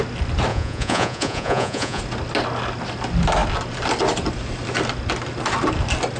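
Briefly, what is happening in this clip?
Irregular clicks and crackles of a plastic advent-calendar compartment and its packaging being opened and handled.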